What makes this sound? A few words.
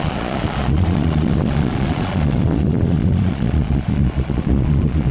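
ship engine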